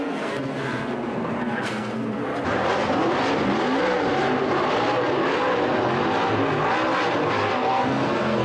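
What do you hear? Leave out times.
Speedway race car engines on a dirt oval, several cars revving and running past, their pitch rising and falling.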